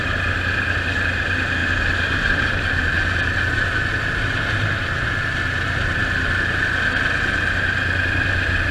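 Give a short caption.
Motorcycle engine running steadily while riding.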